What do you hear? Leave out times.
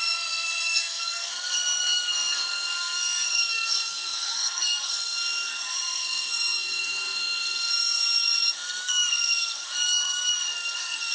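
Corded electric drill with a Forstner-type bit boring into a thick pine disc.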